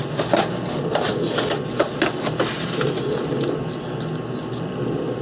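Paper being handled and pressed down by hand: light rustling with a handful of sharp crinkles and clicks in the first half, quieter after.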